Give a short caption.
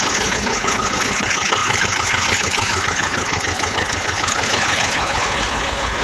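Petrol-fired heater from a ZAZ car, fitted to a T-25 tractor, running loudly with a steady whine, as it is being lit.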